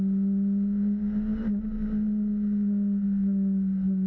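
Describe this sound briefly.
Motorcycle engine running steadily at a light, even throttle, its pitch slowly falling.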